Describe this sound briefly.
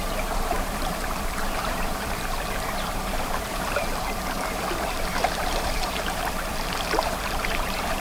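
Water bubbling and gurgling in a steaming geothermal creek: a dense run of small pops over a steady wash.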